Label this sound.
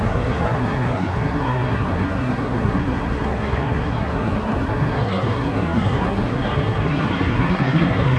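traffic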